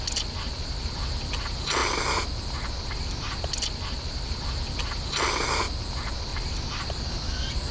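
A person slurping ramen noodles off a fork, two short loud slurps about one and a half seconds in and again about five seconds in, with light clicks of the fork against a metal cup. A steady high insect trill runs underneath.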